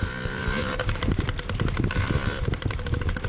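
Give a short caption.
Yamaha PW50's small two-stroke single-cylinder engine running under a rider, heard close from the handlebars.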